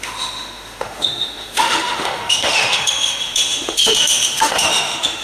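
A real tennis rally: repeated sharp knocks of the hard ball off the rackets, walls and floor, with short high squeaks of shoes on the court floor. Both grow busier from about one and a half seconds in.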